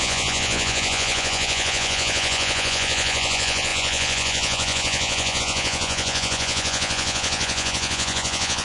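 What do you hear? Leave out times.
Dompeng diesel engine running steadily and loudly, driving the water pump of a land tin mine, with an even hiss above its low drone.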